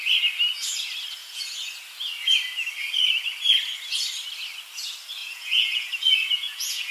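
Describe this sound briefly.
Many small birds chirping and singing at once, a dense chorus of short, high chirps with no pause.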